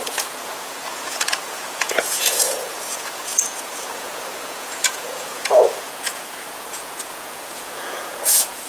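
Scattered small clicks, taps and rustles of a plastic model trolley being handled and turned over in the fingers, with one sharp click a few seconds in and a brief rustle near the end.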